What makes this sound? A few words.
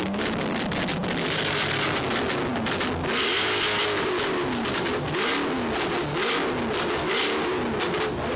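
car engine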